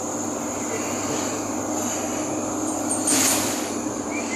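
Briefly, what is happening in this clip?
Inside a moving road vehicle: steady engine and road rumble with a rattling body, a thin high whine and a few brief clatters from bumps.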